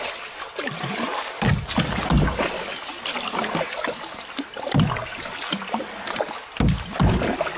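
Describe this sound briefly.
Kayak paddling: a double-bladed paddle dipping and splashing into the lake water, stroke after stroke.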